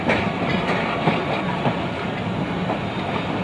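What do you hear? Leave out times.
Train running, heard from on board: a steady rumble of the carriages with irregular clicks and clacks of the wheels over rail joints.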